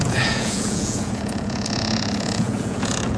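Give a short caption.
Outboard motor of an aluminium coaching launch running steadily under way.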